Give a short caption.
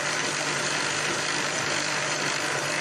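Countertop jar blender motor running steadily as it blends milk, sugar and strawberries into a milkshake.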